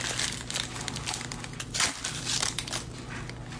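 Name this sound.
foil wrapper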